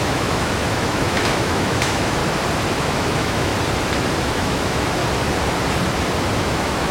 Seigy, France - Hunters and dogs
Wind Underwood in Seigy France, Approaching hunters and dogs barking
by F Fayard - PostProdChahut
Fostex FR2, MS Neuman KM 140-KM120